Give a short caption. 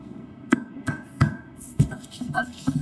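Garlic and ginger being crushed for a spice paste: a run of irregular short knocks and taps.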